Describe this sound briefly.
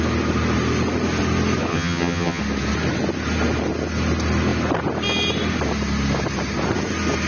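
Vehicle engine running over a steady rush of road and wind noise, the engine note shifting up and down a few times.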